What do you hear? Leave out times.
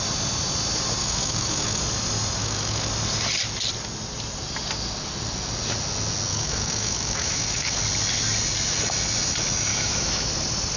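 Steady high-pitched chorus of summer insects.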